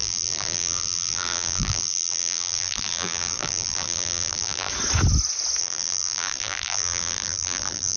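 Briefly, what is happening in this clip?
Steady chorus of insects calling in the forest, with scattered footsteps crunching on dry leaf litter and a couple of heavier low thumps as hikers climb the steep trail.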